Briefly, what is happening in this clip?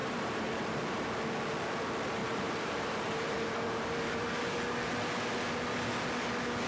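Engine of an RC PC-9 model plane, heard from on board with air rushing past: it runs at a high, steady pitch at speed.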